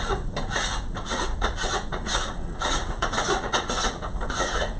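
Irregular soft scrapes, rubs and light taps of hands handling a telescope tube as its front cover is worked off, a few a second over a steady background hiss.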